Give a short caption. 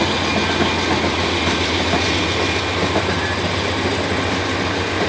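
Diesel freight train passing.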